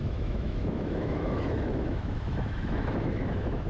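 Strong wind buffeting the microphone over rough surf, with an engine's hum rising and falling faintly through the middle.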